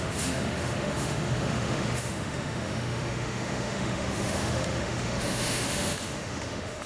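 A train rolling on steel rails: a steady rumble with scattered sharp clicks and a brief hiss, dropping off about six and a half seconds in.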